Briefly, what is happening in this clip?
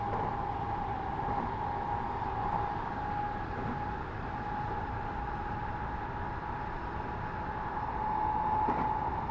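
JR West 223 series 1000-subseries electric multiple unit running at speed, heard from inside its driving motor car: a steady rumble of wheels on rail under a high traction-motor whine that slowly rises in pitch as the train gathers speed.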